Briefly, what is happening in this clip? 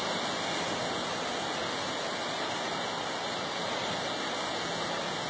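Ocean surf washing steadily against a rocky shore, with no single wave crash standing out.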